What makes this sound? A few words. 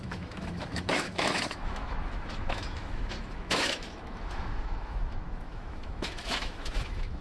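handling knocks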